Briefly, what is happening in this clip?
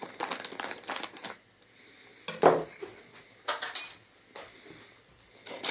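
Paper microwave-popcorn bag being cut open.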